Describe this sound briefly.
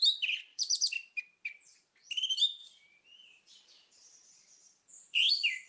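Orange-headed thrush singing.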